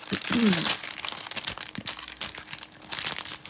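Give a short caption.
Crinkling and rustling of packaging being handled, in dense irregular crackles.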